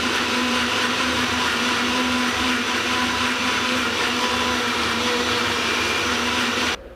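V-Guard Envy mixer grinder running steadily, grinding coconut into a curry paste in its steel jar. It is switched off near the end and the motor cuts out.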